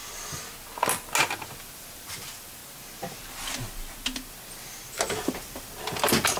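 Sparse sharp clicks and taps: a loud pair about half a second in, a few fainter ones, then another loud pair near the end.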